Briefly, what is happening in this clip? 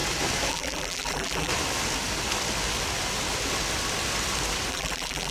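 Steady splashing hiss of water streams pouring from fountain spouts into a swimming pool.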